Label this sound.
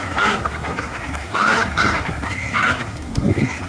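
duck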